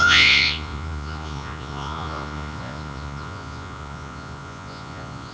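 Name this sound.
baby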